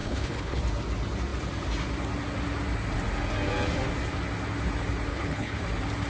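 Fire truck engines running steadily, a low, even rumble with a faint hum over it.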